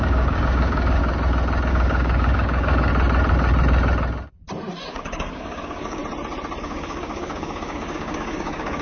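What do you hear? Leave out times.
Tractor engine running steadily with a deep, low throb.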